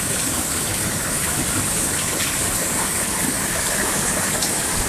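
Heavy rain pouring down steadily on a tin roof, an even hiss of water.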